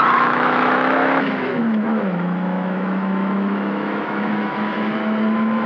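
Racing car engine running hard, its note dropping about one and a half seconds in and then holding steady.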